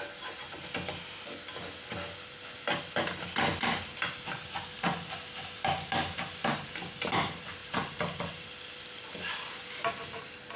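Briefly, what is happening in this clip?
Black plastic spatula stirring and scraping scrambling eggs in a non-stick pot, in irregular strokes over a light sizzle of frying.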